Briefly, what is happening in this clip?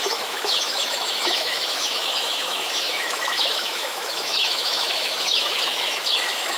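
Stream water rushing and gurgling over rocks in a steady wash, with small birds chirping over it throughout.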